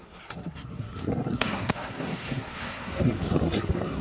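A person jumping off a pier into harbour water: a sudden splash about one and a half seconds in, followed by the hiss of spray and churned water settling. Voices of onlookers can be heard throughout.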